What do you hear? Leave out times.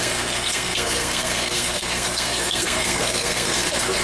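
Aquarium water running and bubbling steadily, with a fine crackle of small splashes and bubbles.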